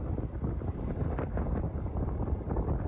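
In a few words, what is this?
wind noise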